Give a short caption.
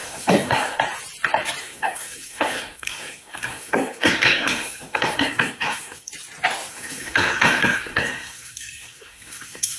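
Noodles being eaten with chopsticks: many small clicks of chopsticks against plates and bowls, mixed with chewing. Late on comes a louder, longer noodle slurp.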